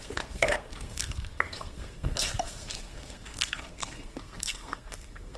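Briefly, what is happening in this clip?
A person chewing and biting food close to the microphone: steady chewing with many small, irregular mouth clicks.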